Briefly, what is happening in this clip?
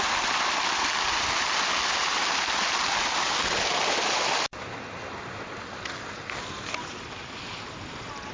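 Garden fountain jets splashing into a basin: a steady rush of falling water.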